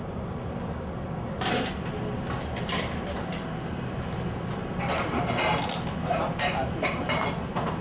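Kitchen work at the pass: scattered clinks and knocks of utensils against a metal pan and a china plate over a steady low hum, with a couple of knocks about one and a half and two and a half seconds in and a busier run of clatter in the second half.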